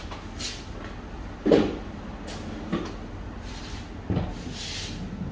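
A few scattered knocks and thumps from kitchen work, the loudest about one and a half seconds in, with a brief soft rustle near the end.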